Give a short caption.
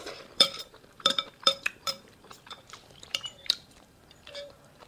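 Close-miked eating of pho rice noodles: chewing and mouth sounds, with a metal fork clicking against a glass bowl in quick runs of clicks.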